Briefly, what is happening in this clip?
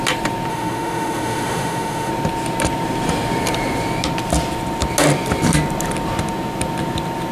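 Spring-loaded impact punch-down tool with a 110 blade, set on high, snapping as it seats and trims Cat5e conductors into a patch panel's 110 block.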